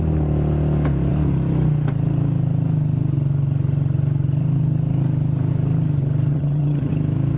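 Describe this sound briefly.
Motorcycle engine running steadily under load on a rough dirt track.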